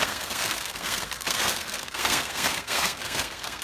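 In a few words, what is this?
tarp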